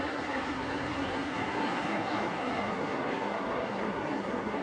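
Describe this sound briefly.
A long train of yellow track-maintenance hopper wagons rolling past close by: steady, loud wheel-on-rail running noise.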